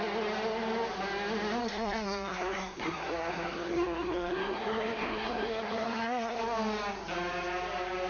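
250cc two-stroke racing kart engines screaming at high revs, more than one at once, their pitch wavering, falling and then climbing as they rev up and change gear around the course.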